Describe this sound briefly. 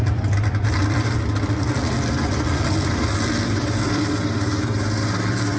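Pulling truck's engine at full throttle on a truck pull.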